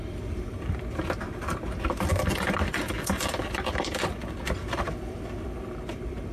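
Small hard plastic toys being handled, giving a rapid flurry of light clicks and taps. It starts about half a second in, is densest in the middle, and dies away about four and a half seconds in.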